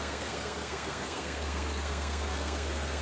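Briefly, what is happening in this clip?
Mountain river flowing over rocks, a steady rushing of water.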